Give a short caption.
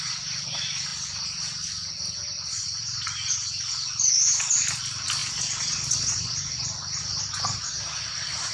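A steady high-pitched insect drone.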